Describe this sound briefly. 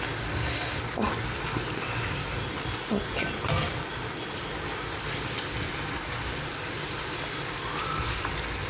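A poori deep-frying in hot oil in a kadai, a steady sizzle as it puffs up and browns.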